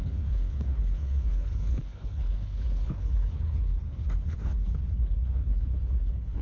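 Subaru WRX engine running close by at low speed: a steady, deep rumble.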